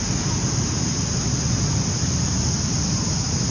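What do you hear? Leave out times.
Steady outdoor background noise: a low wind-like rumble on the microphone with a constant high hiss above it, unchanging throughout.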